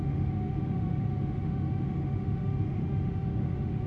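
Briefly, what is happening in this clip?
Boeing 777-300ER's GE90 turbofan heard from inside the cabin during the climb: a steady, loud roar with a constant whine over it.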